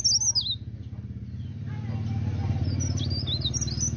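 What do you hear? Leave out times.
Caged cikrak daun, a small leaf warbler, singing short bursts of fast, high, twittering notes.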